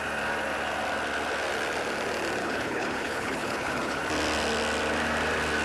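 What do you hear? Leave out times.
Vibratory plate compactor with a small gas engine running with its throttle turned up from low.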